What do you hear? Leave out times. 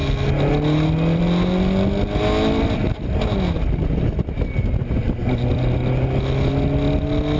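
Locost (Lotus Seven-style) kit car's engine, heard from the open cockpit at speed. The revs climb and drop back again and again through the gears and corners.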